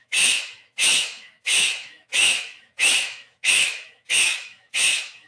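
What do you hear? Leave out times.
Bhastrika (bellows breath).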